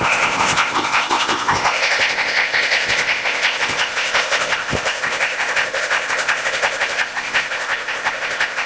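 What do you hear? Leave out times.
Two Durango & Silverton K-28 narrow-gauge steam locomotives, Nos. 476 and 473, passing close by at low speed: a steady hiss of escaping steam over a continuous clatter of rods, wheels and rail joints.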